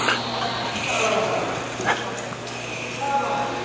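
Ambient noise of an indoor climbing gym: faint distant voices over a steady low hum, with two light knocks, one just after the start and one about halfway through.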